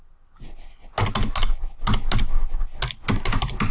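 Typing on a computer keyboard: a quick, uneven run of key presses that starts about a second in.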